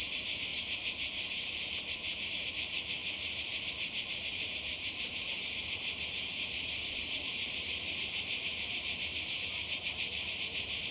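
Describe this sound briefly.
Chorus of cicadas singing in a steady, unbroken high-pitched buzz.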